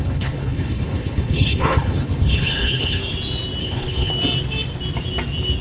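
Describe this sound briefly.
Road traffic.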